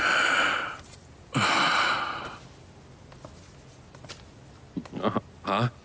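A person sighs twice, two long breathy exhalations of about a second each, one after the other. Near the end come a few short voiced sounds.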